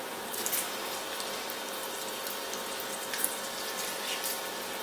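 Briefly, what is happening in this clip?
Marinated coot halves being threaded by hand onto long flat metal skewers: scattered light clicks and taps of the skewers and meat against the cutting board.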